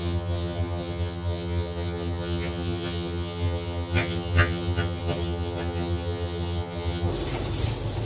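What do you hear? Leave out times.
Plastic-bristle dish brush scrubbing a soapy stainless-steel sink, a rapid scratchy rubbing with a few sharp knocks against the steel.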